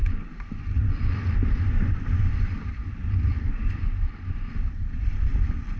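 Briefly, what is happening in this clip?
Skis hissing and scraping through snow on a downhill run, with wind rumbling and buffeting on the microphone.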